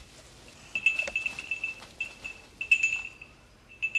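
Small bell on a hunting hound's collar tinkling as the dog moves, in short irregular clusters of one high ringing note.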